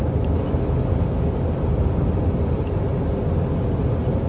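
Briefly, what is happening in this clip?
Steady low drone of engine and tyre noise inside the cabin of a Lifan X60 SUV cruising at highway speed, with a few faint ticks over it.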